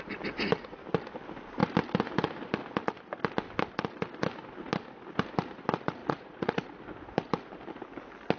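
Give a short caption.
Distant fireworks going off continuously.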